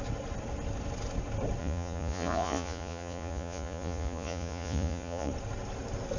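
Steady wind and sea noise around an open inflatable boat drifting at sea, a low rumble of wind buffeting the microphone.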